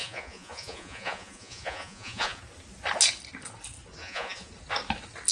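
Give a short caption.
Close-miked eating of Indomie Mi Goreng noodles.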